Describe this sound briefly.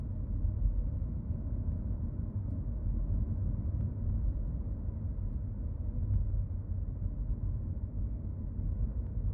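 Steady low rumble of a car's engine and tyres on the road, heard from inside the moving car's cabin.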